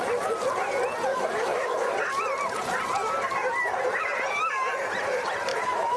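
Many sled dogs barking, yipping and whining at once in a dense, unbroken din, with wavering whines and howls rising above it.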